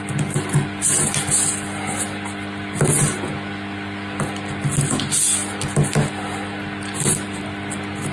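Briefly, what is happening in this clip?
White craft tape being pulled off its roll, torn and pressed down along cardstock.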